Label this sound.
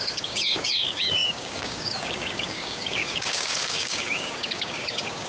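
bird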